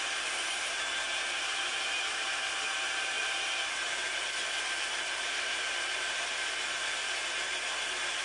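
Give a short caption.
Grizzly mini lathe running steadily, with a steady motor whine, while abrasive paper is held against a spinning brass ring, adding a continuous sanding hiss.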